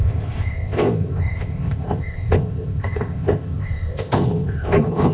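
Metal suspension parts knocking and clunking as a Toyota Tacoma's front strut assembly is worked loose by hand, with several separate knocks, the loudest about half a second in and near the end, over a steady low hum.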